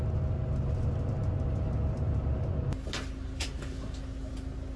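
Low rumble of a moving vehicle heard from inside, cutting off about three seconds in to a quieter steady hum with a few sharp clicks.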